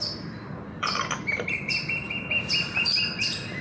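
Small birds chirping repeatedly in the background. A brief knock comes about a second in, and a steady high tone joins from about a second and a half on.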